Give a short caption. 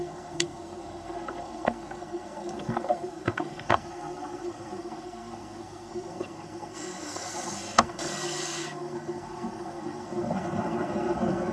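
Underwater sound on a scuba dive.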